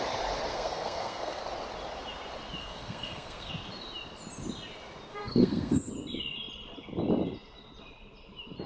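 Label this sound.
songbird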